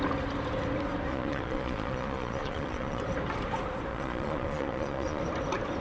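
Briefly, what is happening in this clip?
Steady hum of a boat engine over a constant wash of wind and water.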